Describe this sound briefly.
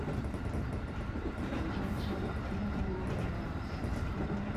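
JR 211-series electric multiple unit pulling away and gathering speed, heard from behind the driver's cab.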